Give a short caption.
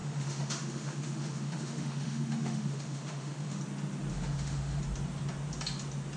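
Breaded eggplant slices frying in hot oil, sizzling with scattered small crackles and pops as the oil comes up to frying heat, over a steady low hum.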